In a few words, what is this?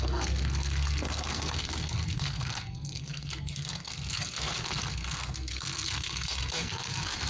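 plastic bag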